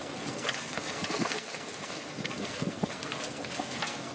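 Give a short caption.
Bobcat E35 mini excavator's diesel engine running steadily while its steel bucket digs through rocks and gravel in a water-filled pit, with scattered sharp clanks of stone against the bucket.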